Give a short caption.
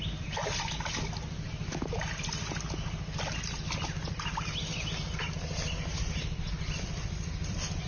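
Outdoor ambience over a steady low rumble.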